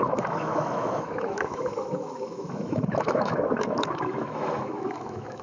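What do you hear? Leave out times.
Scuba diver breathing through a regulator underwater.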